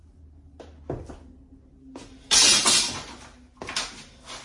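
Soft-close drawer slide hardware being worked by hand: a few light clicks about a second in, then a loud scraping metallic rush about 2.3 s in as the slide is pushed back against its resistance, with shorter clatter near the end.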